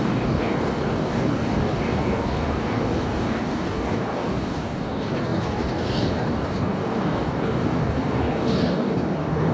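Ducks quacking a few times over a steady background rush, with short calls about halfway in and again near the end.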